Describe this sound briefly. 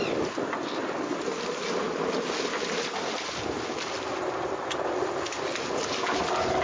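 Wind buffeting the microphone over steady sea noise aboard a small fishing boat, with a few light knocks.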